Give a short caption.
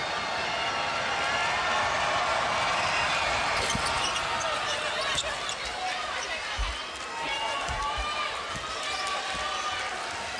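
Live basketball game sound: crowd voices in the arena throughout.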